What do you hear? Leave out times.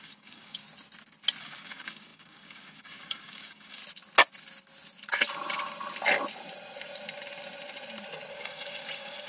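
A pumice stone scrubbing hard-water stains off a porcelain toilet bowl under the water, with water sloshing.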